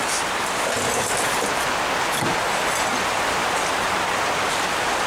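Heavy rain pouring down, a steady hiss, with a couple of light knocks from handling metal engine parts about a half and two seconds in.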